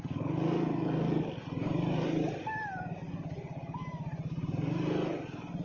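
Motorcycle engine running at low speed with a fast, even pulsing as the bike rolls slowly along.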